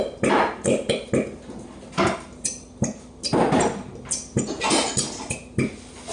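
A glitter glue squeeze bottle squeezed hard over a metal mixing bowl, giving a string of short, irregular squirting bursts as glue and air are forced out.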